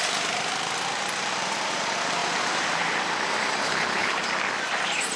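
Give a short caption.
Go-kart engine heard from on board the kart, its pitch climbing and falling several times as the kart speeds up along the straights and slows for the corners.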